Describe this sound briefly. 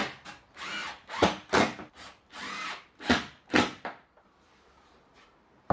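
Cordless drill-driver driving screws into OSB board.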